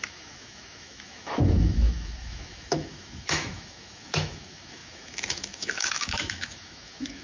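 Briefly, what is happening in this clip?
Two eggs cracked one after the other on the rim of a porcelain bowl: sharp taps and crackling of shell as each one breaks open.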